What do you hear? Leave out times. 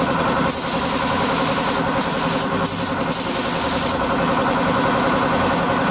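Electric piston air compressor running steadily with a fast, even pulsing, while a compressed-air paint spray gun hisses in repeated bursts as its trigger is pulled and released.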